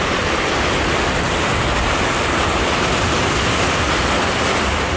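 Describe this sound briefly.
Sea surf breaking and washing over a boulder and cobble shore, a steady rushing, with wind buffeting the microphone in a few low thumps.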